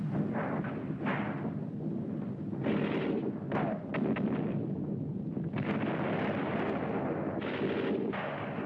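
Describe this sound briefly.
Battle sound of dense gunfire and explosions: a continuous din of shots and blasts.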